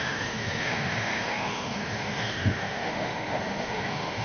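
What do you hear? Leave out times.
Water spraying from a garden hose pistol nozzle on a gentle, rain-like low-pressure setting, a steady hiss as it rinses soap foam off a truck's engine bay and front grille.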